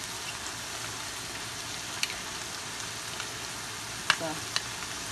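Pasta and tomato sauce sizzling steadily in a stainless steel sauté pan, with a few sharp clicks of a metal spoon scraping tuna out of its tin.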